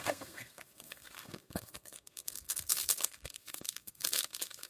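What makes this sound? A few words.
foil wrapper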